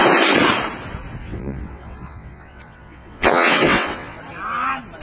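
Single rifle shots on an open firing range, three in all: just after the start, about three and a half seconds in, and near the end. Each is a sharp crack with a short echoing tail.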